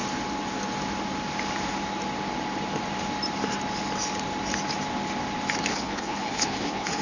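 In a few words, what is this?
fly tying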